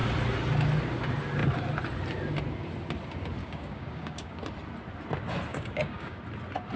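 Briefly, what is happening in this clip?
Scattered light clicks, ticks and rustles of a USB charging cable and plastic console parts being handled and tucked in beside a car's centre armrest.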